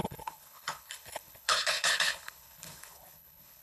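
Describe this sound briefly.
Toy kitchen pieces and play food handled and set down: many separate hard clacks and knocks, some in quick clusters.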